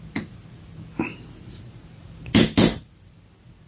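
Small watchmaker's hammer tapping twice, a quarter second apart, on a pin punch, driving a watch bracelet pin back into its link. A couple of faint clicks come first as the punch is set on the pin.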